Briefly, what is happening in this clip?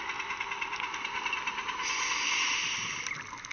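Scuba diver's exhaled bubbles from the regulator, heard underwater through a camera housing.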